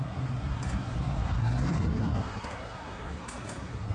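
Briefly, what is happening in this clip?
Outdoor walking ambience: wind buffeting the microphone over a low rumble of traffic.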